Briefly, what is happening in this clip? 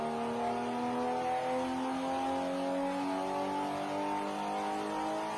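Porsche Cayman 981's flat-six engine running through an Armytrix valvetronic exhaust under load on a chassis dyno.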